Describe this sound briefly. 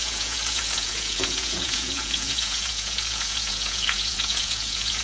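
Onion pieces frying in hot oil in a skillet, a steady sizzle, with a few light knocks of a spatula as they are turned.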